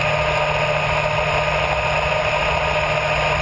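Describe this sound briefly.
Honda CBR1000RR Fireblade's inline-four engine at steady cruising revs, with wind and road noise.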